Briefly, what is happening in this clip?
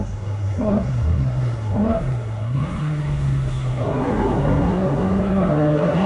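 Modified VW Beetle's air-cooled flat-four with twin Weber 40 IDF carburettors, through an SS143 exhaust, pulling hard through the gears.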